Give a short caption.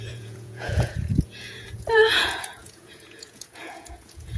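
A hiker's footsteps on a rocky trail and her breathing: a few soft thumps and short breathy puffs, scattered and irregular.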